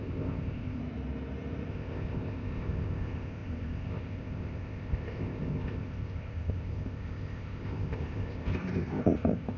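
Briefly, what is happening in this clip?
Diesel engines of a wheel loader and a Willibald MiniShark mobile shredder running steadily, with slow swells in engine pitch and a couple of sharp knocks.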